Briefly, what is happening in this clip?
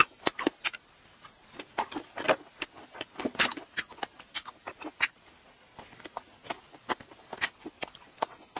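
Close-miked ASMR eating sounds.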